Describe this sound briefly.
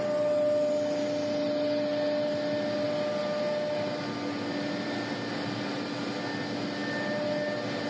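Machinery running steadily: a constant whine with a few steady overtones over an even mechanical hum.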